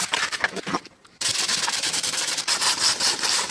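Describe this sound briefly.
Sandpaper rubbed by hand over the plastic housing of an old electric drill.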